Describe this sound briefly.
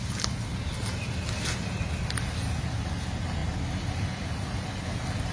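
Steady low engine rumble running throughout, with a few faint clicks.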